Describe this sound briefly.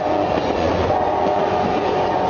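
Passenger train's air horn sounding for a grade crossing.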